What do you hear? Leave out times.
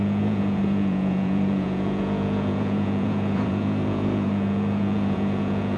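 Suzuki GSX-S150 single-cylinder engine running steadily while riding at road speed.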